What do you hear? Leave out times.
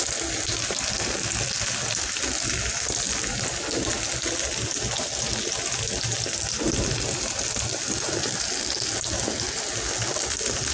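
Egg mixture with chopped tomato, onion, green pepper and coriander frying in hot oil in a pan: a steady sizzle full of fine crackles.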